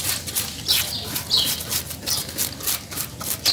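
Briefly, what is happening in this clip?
Paintbrush bristles scrubbing wet plastic and rubber in an engine bay, a fast run of scratchy strokes.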